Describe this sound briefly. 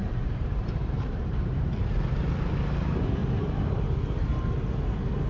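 A steady low rumble of outdoor background noise, even in level throughout, with no distinct events.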